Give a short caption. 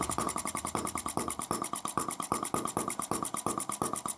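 Brass model of Carl Benz's 1885 single-cylinder engine running with a fast, even stream of sharp firing clicks.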